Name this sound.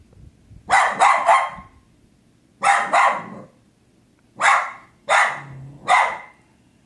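dog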